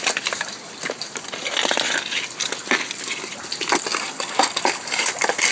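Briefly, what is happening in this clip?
West Highland white terrier puppy playing with a flower pot: scattered knocks, scrapes and clicks.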